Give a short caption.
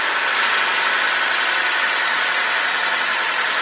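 Honda Civic four-cylinder engine cold-started.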